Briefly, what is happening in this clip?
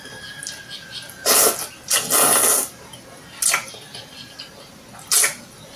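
Someone slurping kimchi ramen noodles.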